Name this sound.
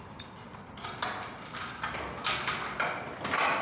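sliding door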